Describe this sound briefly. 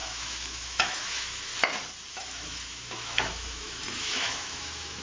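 Mushrooms frying in masala in an open pressure cooker, sizzling steadily while a spatula stirs them, with frequent irregular scrapes and taps of the spatula against the pot.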